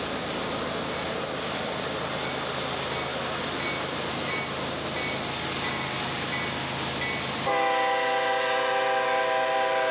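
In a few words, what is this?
locomotive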